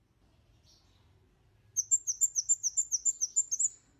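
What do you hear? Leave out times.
Kemade kepala merah, a small red-crowned flowerpecker, calling in bouts of rapid, very high, sharp chips.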